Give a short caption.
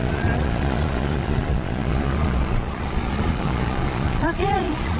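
Steady road and engine noise inside a moving car's cabin.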